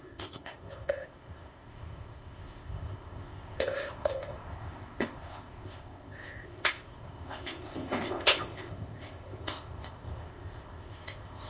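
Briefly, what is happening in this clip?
A few sharp clicks and light clatter of kitchen utensils.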